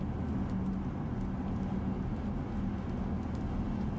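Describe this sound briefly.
Steady road noise of a car driving at motorway speed: an even, unbroken low drone of tyres and engine.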